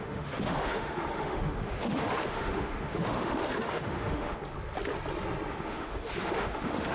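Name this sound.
waves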